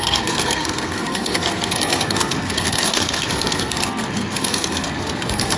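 Metal game medals clattering and clinking in rapid, irregular clicks on a Fortune Trinity 2 medal-pusher machine.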